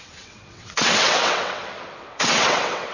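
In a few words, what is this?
rifle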